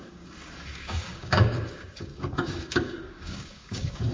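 Scattered knocks, clicks and scrapes as a stuck Trans Am power antenna assembly is wiggled and pushed down to work it free from its mount in the rear quarter.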